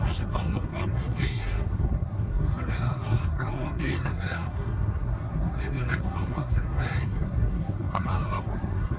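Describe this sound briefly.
Steady road and engine noise of a car driving on a motorway, heard from inside the cabin.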